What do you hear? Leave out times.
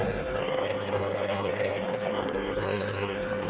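FPV quadcopter's brushless motors and propellers whining, picked up by the FT48X video transmitter's built-in microphone on the drone itself. The pitch rises and falls as the throttle changes, with a steady hum underneath and a dull, narrow-band tone from the transmitter's audio channel.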